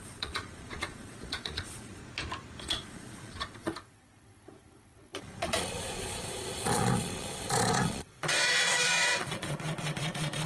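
Keys clicking as someone types on a TRS-80 Color Computer keyboard. After a short pause comes the running whir of a TRS-80 Mini Disk 5¼-inch floppy drive, with two brief louder bursts. A Tandy dot matrix printer then prints, loudly for about a second and then as a fast, even rattle.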